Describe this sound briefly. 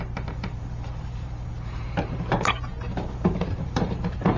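A plastic GFCI outlet cover plate being handled and fitted against the receptacle and wall box.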